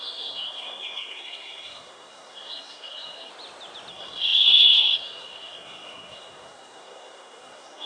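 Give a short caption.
Brambling singing: two long, loud buzzy notes.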